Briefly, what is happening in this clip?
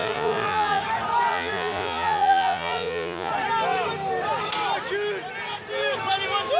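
Crowd of protesters shouting and jeering, many raised voices overlapping without a break.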